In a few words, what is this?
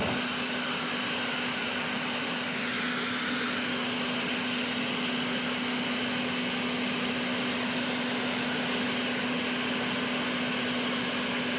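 jet engine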